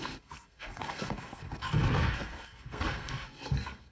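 Rubbing, rustling and knocking as a phone is handled and carried. The noises come in uneven bursts, with the loudest, lowest one about two seconds in.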